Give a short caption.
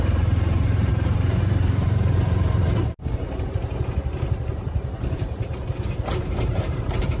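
Motorcycle-sidecar taxi's engine running while it carries passengers, with a loud, steady low rumble.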